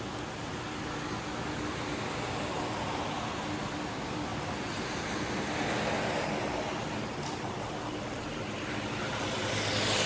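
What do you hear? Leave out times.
A steady low engine hum.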